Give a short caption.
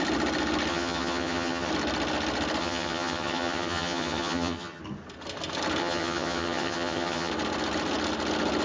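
HighTex MLK600-3020 heavy-duty automatic pattern sewing machine stitching webbing strap at high speed.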